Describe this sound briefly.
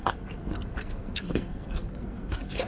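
A person eating noodles: wet chewing with many small mouth clicks and smacks, broken by several longer slurps of noodles.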